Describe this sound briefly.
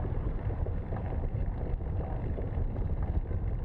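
Velomobile on the move: a steady low rumble of its tyres and running gear carried through the shell, mixed with wind noise.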